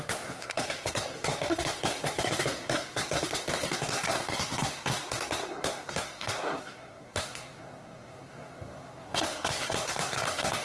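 Several paintball markers firing in rapid strings of sharp pops, many a second. The firing stops for about two seconds past the middle, apart from one pop, then starts again.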